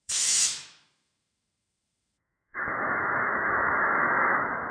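Compressed air from an air compressor blasts through a pipe to fire a straw: a sharp hiss about half a second in that dies away within a second. A second, longer and duller rush of air follows a few seconds later, steady for over two seconds and fading near the end.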